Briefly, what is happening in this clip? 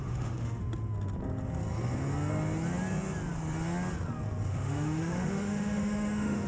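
Ski-doo Touring SLE snowmobile engine running under way, its pitch rising and falling as the throttle changes, with a steady rush of wind and snow noise.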